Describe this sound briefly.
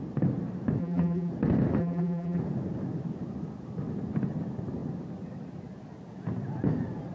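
Aerial fireworks shells bursting overhead: a string of sharp bangs with echoing, rumbling tails, coming in clusters.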